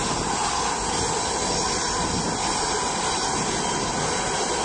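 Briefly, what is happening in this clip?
Antonov An-124's four Progress D-18T turbofan engines running at taxi power as the aircraft rolls along the taxiway: a steady, loud jet noise with high whining tones.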